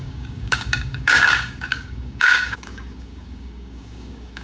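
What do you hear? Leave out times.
Plastic toy cutting set being handled: a plastic toy knife and toy vegetable pieces tapping and clacking on a plastic cutting board and being set into a plastic basket. The sound is sharp, short plastic clicks and knocks at irregular intervals, about fifteen loud ones.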